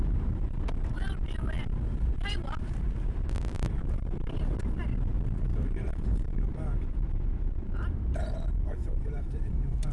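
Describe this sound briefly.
Car interior noise while driving: a loud, steady low rumble of engine and road, with faint voices now and then.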